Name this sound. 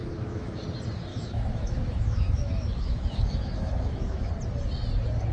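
wind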